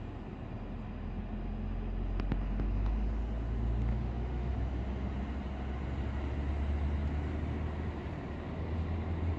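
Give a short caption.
Diesel multiple-unit train engines running at a station platform.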